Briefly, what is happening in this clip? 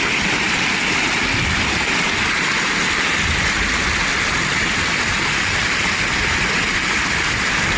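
Small waterfall and cascading mountain stream rushing steadily over rock.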